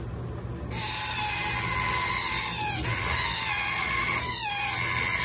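Indian ringneck parakeet chicks giving harsh, rapidly repeated calls that fall in pitch, the eager begging of hungry chicks about to be hand-fed.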